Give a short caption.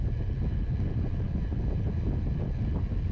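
Steady wind rush and rumble on the microphone of a camera on a bicycle in motion.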